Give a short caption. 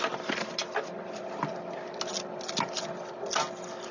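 Hands handling PC parts and a graphics card.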